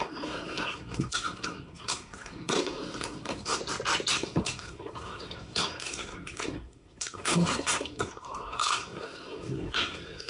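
Dungeness crab being eaten close to the microphone: irregular cracks and crunches of the shell mixed with wet chewing and lip smacking.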